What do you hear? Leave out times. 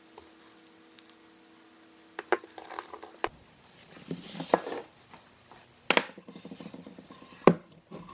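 Hard objects handled on a workbench: a faint steady hum with a few light clicks.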